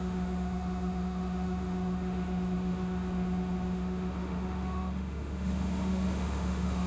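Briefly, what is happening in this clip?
Sullair 750HDTQ-CA3 portable air compressor's Caterpillar diesel engine running steadily with a constant hum.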